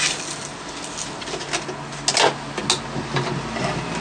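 Fabric being handled and positioned at a sewing machine, with a few small clicks, the sharpest about two and a half seconds in and another about half a second later. The machine itself is not yet stitching.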